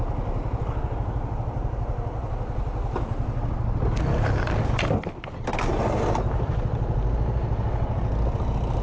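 Honda motorcycle engine running at low speed in traffic, a steady low pulsing throughout. About four to six seconds in, a cluster of loud harsh noises cuts over it.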